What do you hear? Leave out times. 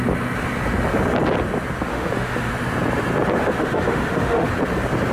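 Yamaha BWS (Zuma) 50cc scooter engine pulling away from a stop and accelerating.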